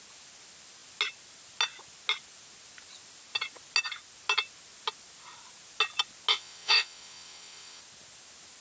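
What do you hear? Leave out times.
Metal fork and spoon clinking and scraping against a dinner plate while eating: about a dozen short, sharp clinks in irregular groups.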